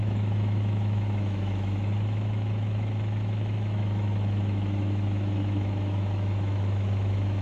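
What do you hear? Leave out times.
JCB 210LC crawler excavator's diesel engine running steadily as it swings and digs.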